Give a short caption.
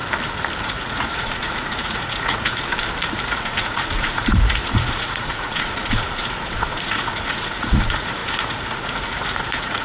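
Underwater ambience picked up by a camera on the seabed: a steady crackling hiss full of scattered small clicks, with two brief low thumps late on.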